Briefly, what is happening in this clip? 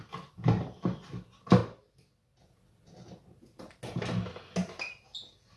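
Handling noise from a sandwich toaster's plastic housing being fitted back onto its metal plate: scattered knocks, clicks and rattles.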